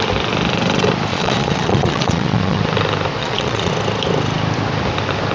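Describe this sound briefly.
Ginger British Shorthair cat purring steadily.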